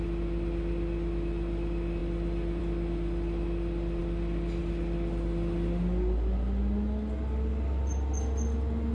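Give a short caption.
A city transit bus's engine drone heard from inside the cabin.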